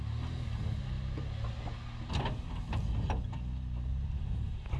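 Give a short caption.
Volvo TGB 13 6x6's straight-six petrol engine running under load, rising and falling in pitch again and again as the truck crawls over rough ground.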